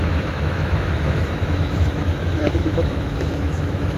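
Low, steady rumble of heavy vehicles, with wind on the microphone and faint voices in the background.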